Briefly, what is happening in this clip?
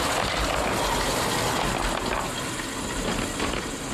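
Quarter-scale model streetcar running past on its track.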